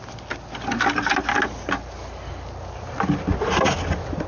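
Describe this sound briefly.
Plastic bucket and lid being picked up and handled: irregular clunks, rustles and knocks, with footsteps on a wooden deck.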